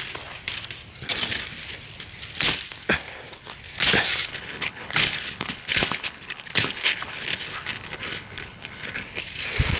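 A blade chopping at the base of a thin bamboo cane: about six sharp strikes, roughly a second apart. Near the end comes a longer rustle of bamboo leaves as the cut cane tips over.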